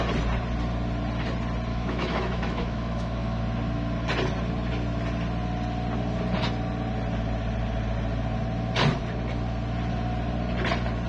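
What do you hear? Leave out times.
Mini excavator's diesel engine running steadily as it digs.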